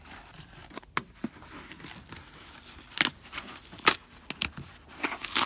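A cardboard mailing envelope being cut open with a small knife and its flap torn and pulled apart: irregular crackling and rustling of cardboard and paper, with a few sharp tearing snaps, densest near the end.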